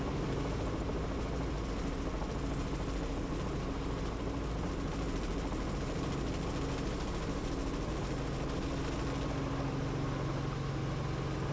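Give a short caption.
Helicopter running with a loud, steady low drone of engine and rotor.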